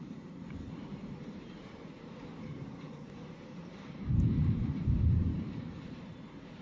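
Steady low outdoor rumble with no clear bird calls, and wind buffeting the microphone in a louder low surge lasting about a second, midway through.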